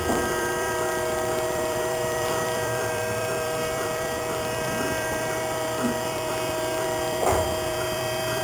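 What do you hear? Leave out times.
Steady electric machinery hum with several fixed tones, typical of a motor or pump running in a dairy barn.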